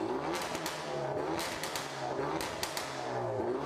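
Hyundai i30N's turbocharged 2.0-litre four-cylinder engine being revved repeatedly through its new downpipe and exhaust, each rev climbing and falling about once a second, with sharp cracks between revs. The new exhaust sounds 'absolutely carnage'.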